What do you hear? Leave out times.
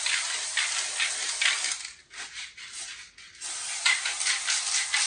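Aerosol spray-paint can hissing in long bursts.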